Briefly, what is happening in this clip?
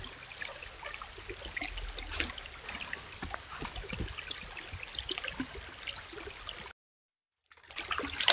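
Shallow stream trickling and babbling over rocks, steady throughout.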